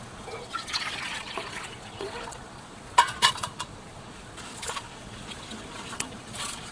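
A metal canteen cup set down on a perforated stainless-steel hobo stove, with a few sharp metal-on-metal clanks about three and a half seconds in. Lighter clicks and crackles of twigs being handled and burning come before and after.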